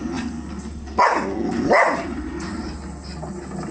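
Boxer dog barking twice, two sharp barks less than a second apart, at lions on a television screen.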